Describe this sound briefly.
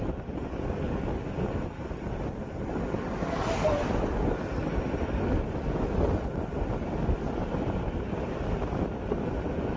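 Wind buffeting the microphone of a camera on a moving vehicle, mixed with road noise: a steady, dense rush.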